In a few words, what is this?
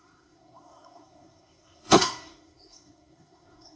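rifle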